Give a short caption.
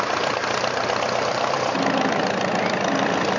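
de Havilland Moth Minor's four-cylinder Gipsy Minor engine running at low power as the aircraft taxis, a steady fast pulsing beat from the propeller and exhaust.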